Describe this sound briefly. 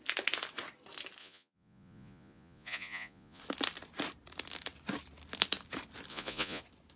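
Hands squeezing, folding and stretching thick, glossy slime, which gives off irregular sticky crackles and pops.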